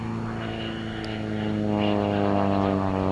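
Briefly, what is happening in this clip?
Van's RV-4 aerobatic plane flying past.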